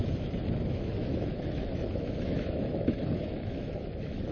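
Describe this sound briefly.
Steady rushing, crackly noise of a dog sled running along a packed snow trail, its runners sliding over the snow.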